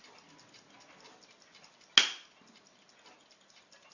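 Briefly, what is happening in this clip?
Delicate watchmaker's bench work: a faint, fast patter of tiny ticks.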